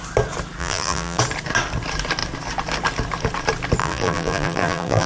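Metal ladle stirring a thick marinade in a stainless steel bowl, clinking irregularly against the bowl several times a second.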